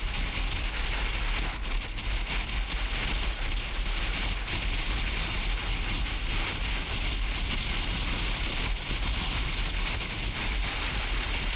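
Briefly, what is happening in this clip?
Motorcycle on the move: a steady rush of wind on the microphone over the engine and road noise, with a deep rumble and hiss throughout.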